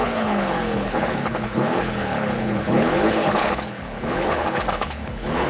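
Porsche sports car engine revved repeatedly while parked, about five blips of the throttle with the pitch rising and falling each time, and a few sharp pops in between.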